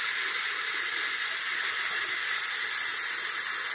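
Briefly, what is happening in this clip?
Turbine engine of an ATR turboprop airliner running on the ground: a steady high whine over a loud rushing hiss.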